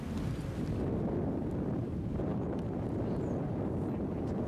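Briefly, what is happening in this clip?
Wind buffeting the microphone.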